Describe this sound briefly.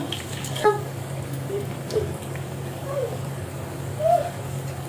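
Battered eggplant slices (beguni) deep-frying in hot oil in a pan, a steady sizzle. A wooden stick turning the fritters knocks sharply against the pan a couple of times.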